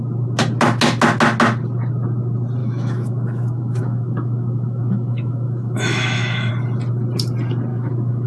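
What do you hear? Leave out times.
A paintbrush being cleaned.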